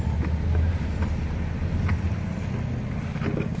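A motor running with a steady low hum, with a few faint light clicks over it.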